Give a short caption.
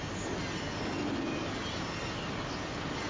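Industrial city ambience building up: a steady low machine hum and rumble under a noisy wash.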